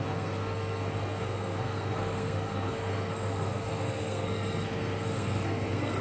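A steady motor hum with a faint high whine, unchanging throughout.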